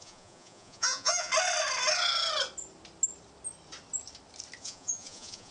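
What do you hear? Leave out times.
Garden birds chirping.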